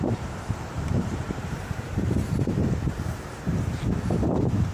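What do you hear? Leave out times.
Wind buffeting a mobile phone's microphone in irregular gusts.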